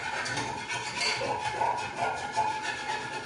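Pan being scrubbed at a sink: irregular metal scraping and clinking, with a sharper scrape about a second in, and water running from the tap.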